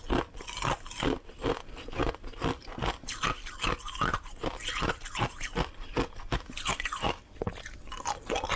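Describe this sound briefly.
Clear ice cubes being bitten and chewed: a dense, continuous run of sharp crunching cracks.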